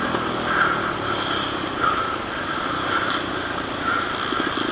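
Short animal calls repeating about once a second over an outdoor background, with a motorcycle engine coming in near the end.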